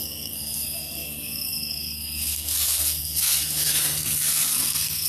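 Crickets and other insects calling steadily. From about two and a half seconds in, loud rustling and brushing as the camera is pushed through grass and bushes, loudest a second later.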